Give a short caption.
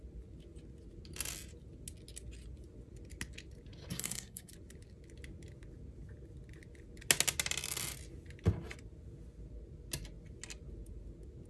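Small plastic Lego bricks clicking as they are pried apart by hand and clattering onto a pile of loose pieces on a wooden table. Scattered single clicks.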